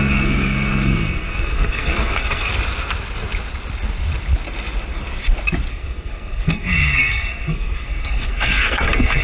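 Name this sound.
canoe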